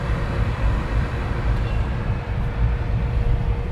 G.T. Ketjenweg, Amsterdam, Nederland - Wasted Sound Albermalen
Wasted Sound of a factory
Noord-Holland, Nederland, 6 November 2019